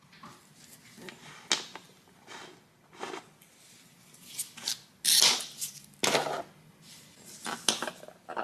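Metal hand tools being handled and set down on a laminate floor: a string of clicks and knocks with short scrapes, the loudest two scrapes about five and six seconds in.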